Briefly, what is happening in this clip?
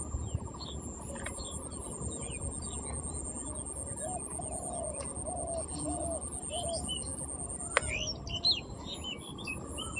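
Birds chirping and calling, with several runs of five or six low clucking notes, over a steady high-pitched hum.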